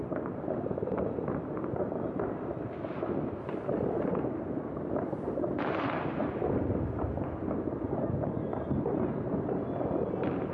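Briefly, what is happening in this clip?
Many fireworks and firecrackers going off across a city at once: a dense, unbroken crackle of distant bangs.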